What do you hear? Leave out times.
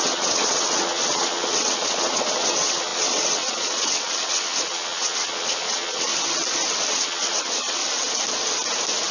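Steady heavy rain falling.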